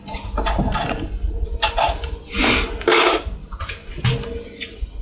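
Metal clicks and scraping of a Mauer lock pick being worked in the keyway of a euro cylinder lock and drawn out, with a louder ringing metallic clink just past halfway.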